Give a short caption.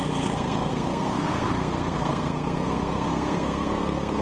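Go-kart engine running hard at speed.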